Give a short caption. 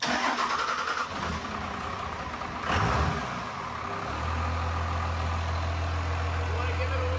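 A 12-valve Cummins 5.9-litre inline-six diesel in a Dodge Ram being started right after a fuel filter change and priming of the fuel system.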